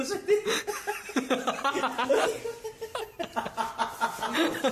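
People laughing, with some talk mixed in.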